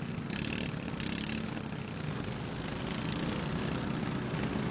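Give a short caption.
Several riding lawn mower engines running together as the mowers drive and push against each other in mud.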